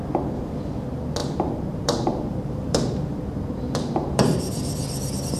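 Stylus strokes on the glass screen of an interactive whiteboard: a string of short taps and scrapes as words are written. From a bit past halfway there is a steady rubbing, as writing is wiped off the screen.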